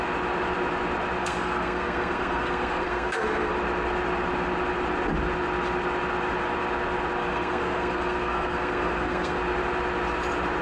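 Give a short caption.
Steady mechanical hum with a few constant tones in it, broken by a handful of short knocks and clicks.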